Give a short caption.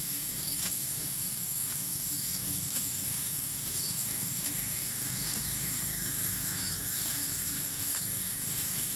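Steady outdoor night hiss with an even, high-pitched drone of night insects.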